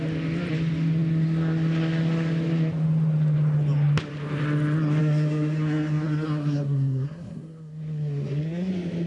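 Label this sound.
rally car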